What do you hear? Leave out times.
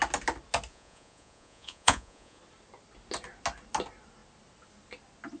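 Typing on a laptop keyboard: short bursts of quick keystrokes separated by pauses.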